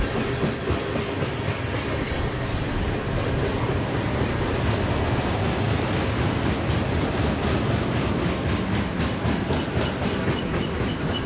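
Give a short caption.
Freight train cars rolling by, their wheels clattering steadily on the rails.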